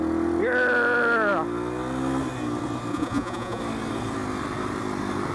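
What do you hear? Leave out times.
1987 Yamaha TW200's single-cylinder four-stroke engine running under throttle as the bike climbs a sand dune, its pitch rising and falling with the throttle.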